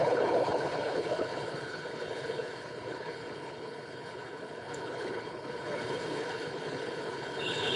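Hot oil sizzling steadily as battered pork pieces deep-fry in a large wok, stirred with a wire spider strainer; the sound eases off in the middle and breaks off abruptly near the end.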